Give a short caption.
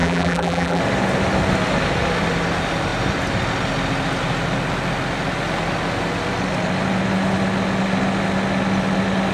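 Articulated lorry's diesel engine running to drive its Palfinger loader crane's hydraulics during a lift, a steady hum whose pitch steps up and down a little.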